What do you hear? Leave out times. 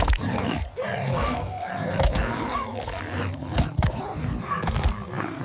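Animals snarling and roaring in a fight, with sharp hits and thuds throughout.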